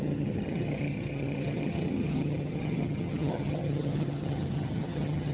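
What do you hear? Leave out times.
Small motor vehicles passing slowly at close range.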